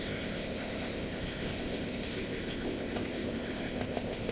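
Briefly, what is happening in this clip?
Freight cars of a CSX mixed manifest train rolling past at speed: a steady, loud rumble and rattle of steel wheels on the rails.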